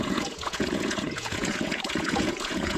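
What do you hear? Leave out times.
Water pouring steadily from an open hose pipe and splashing onto the ground, with rice being swished and rinsed in an aluminium pot.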